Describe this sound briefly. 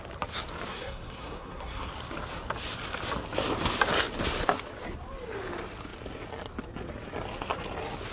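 Hockey skates and goalie pads scraping and shuffling on rink ice, with scattered sharp clacks.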